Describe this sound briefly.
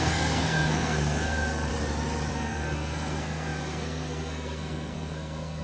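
YTO 1604 tractor's diesel engine running steadily.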